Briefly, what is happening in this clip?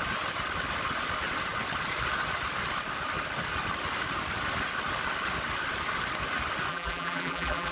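Motorcycle engine running steadily at high revs in fourth gear at about 125–130 km/h, with wind rushing past; the speed stops climbing near 130 km/h, topping out in that gear.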